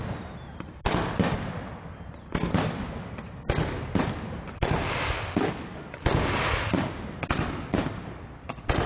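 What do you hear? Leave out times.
Fireworks display.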